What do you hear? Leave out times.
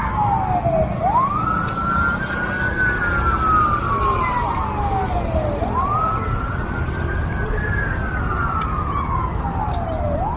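An emergency vehicle's siren wailing.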